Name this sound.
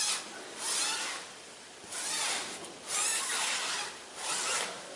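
applicator pad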